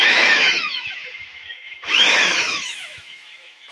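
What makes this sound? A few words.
drill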